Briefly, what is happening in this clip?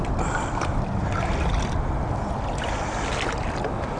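Steady low rumble of wind on the microphone, with a few faint clicks and rustles.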